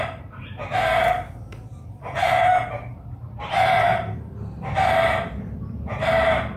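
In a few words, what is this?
animal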